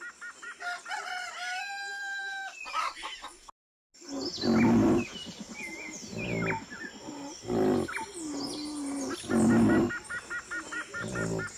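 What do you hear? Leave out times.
Helmeted guineafowl calling.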